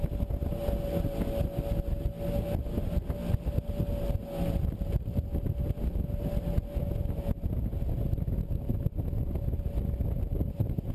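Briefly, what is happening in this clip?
The twin Rotax 4-TEC four-stroke engines of a Sea-Doo Islandia jet boat running at speed, a steady drone with a held engine tone.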